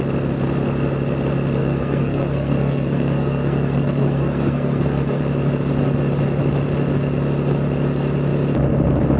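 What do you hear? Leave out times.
Motorcycle engine running steadily at highway speed, heard from a camera mounted on the bike, with wind and road noise.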